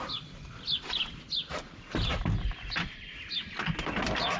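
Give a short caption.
Footsteps and knocks on a wooden deck.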